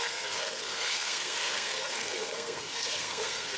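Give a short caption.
Onion paste frying in hot ghee with whole spices.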